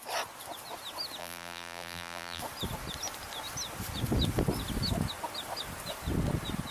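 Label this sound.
chicken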